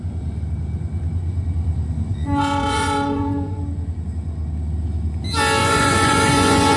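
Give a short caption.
Freight train led by an EMD JT26CW-2B diesel locomotive approaching, its low engine rumble building steadily.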